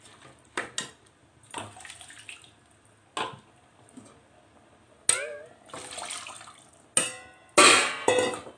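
Water poured from a steel tumbler into a pressure cooker pot of rice and chicken masala, in several separate pours, with sharp clinks of the metal tumbler against the pot. The loudest pour comes near the end.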